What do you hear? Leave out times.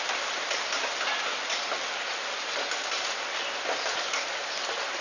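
Steady rain, an even hiss dotted with many separate sharp drop taps throughout.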